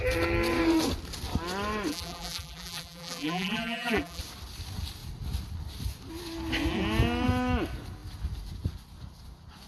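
A bull mooing four times, each call rising and then falling in pitch. The third and fourth calls are the longest, about a second each, with a pause of over two seconds before the last.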